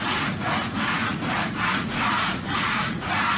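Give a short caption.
A few sharp clicks and knocks as a bar clamp is released and taken off.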